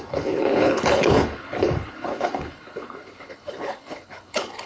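A small cardboard carton being handled and opened: rustling and scraping of the flaps, a sharp knock about a second in, then scattered light clicks and scrapes as the contents are reached for.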